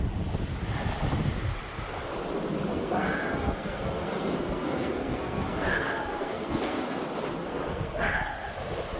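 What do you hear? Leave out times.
Sea surf washing and breaking over shoreline rocks.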